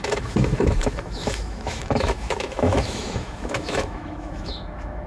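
A car's sun visor being handled: a few scattered clicks and knocks, the sharpest about half a second in.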